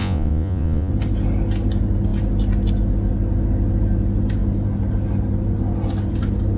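Small handling sounds of monofilament fishing line and plastic tubing being worked by hand on a wooden table: scattered light clicks and rustles, over a steady low hum.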